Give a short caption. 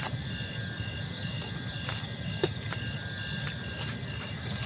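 Night insects keep up a steady high-pitched chorus.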